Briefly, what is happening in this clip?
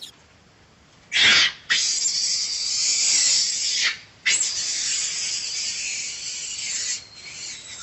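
Long-tailed macaque screaming, shrill and harsh.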